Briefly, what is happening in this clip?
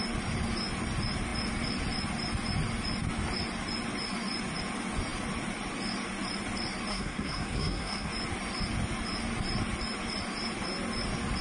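Insect calling in a steady train of rapid, high-pitched pulses at one pitch, over a constant hiss and a low hum.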